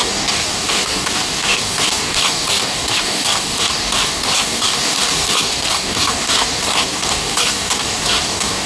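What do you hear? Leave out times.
Electro-spark (EDM) coating torch's electrode sparking against a thin stainless steel plate as the coating is deposited.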